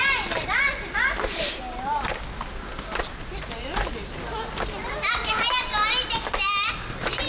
nikkō, tōshō-gu shrine, path of the 200 steps
on the path of the 200 steps a stairway leading to the grave monument of Tokugawa leyasu the founder of the Tokugawa dynasty. while walking up a boy slips of the steps and fells down, other kids laugh out loud, then the walk up the stone steps continous.
international city scapes and topographic field recordings